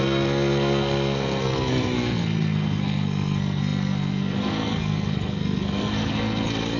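Honda Vario 110 carburetted scooter's single-cylinder four-stroke engine running on the move through an AHM standard racing exhaust, with the exhaust louder than the engine. The engine note drops about one and a half seconds in, holds lower, and picks up again near the end as the throttle changes.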